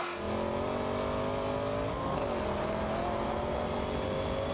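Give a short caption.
Twin-turbo V10 supercar engines at full throttle, pitch climbing through the gears with a drop at each upshift, mixed with heavy wind rush on the camera microphone in parts. The sound changes abruptly a few times where clips are cut together.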